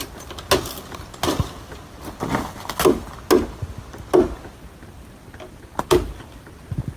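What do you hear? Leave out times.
A machete chopping at a green bamboo pole: about eight sharp, hollow knocks at uneven intervals.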